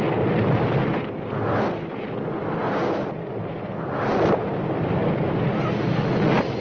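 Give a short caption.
Film soundtrack of a gasoline fire blaze.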